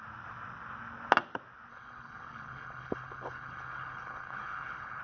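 A tint sample plate being handled and set into a solar transmission meter: one sharp knock about a second in, then a couple of faint ticks. Under it runs a steady low hiss and hum of room noise.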